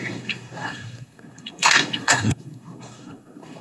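Rustling and handling noise close to a table microphone, with two sharp knocks about half a second apart just before the two-second mark.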